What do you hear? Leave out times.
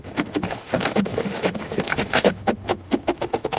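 Hands squeezing and kneading thick slime, a dense run of sticky crackles and clicks.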